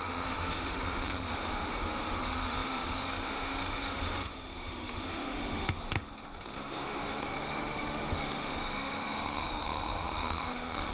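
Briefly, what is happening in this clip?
Four-stroke racing kart engine heard up close from onboard, running hard with its revs climbing along the straights and falling back into the corners.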